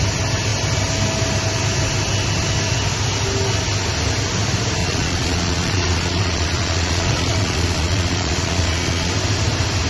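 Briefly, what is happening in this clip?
Masterwood Project 416L CNC machining center running: a loud, steady rushing machine noise.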